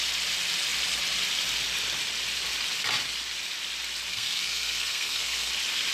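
A thick tomato-based shellfish stew boiling hard in a frying pan as its liquid reduces, giving a steady bubbling sizzle. A single short knock comes about three seconds in.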